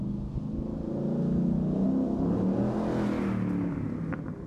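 A high-performance vehicle engine accelerating hard and passing by, loudest about three seconds in and then falling away.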